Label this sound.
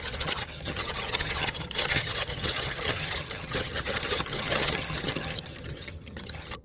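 plastic bag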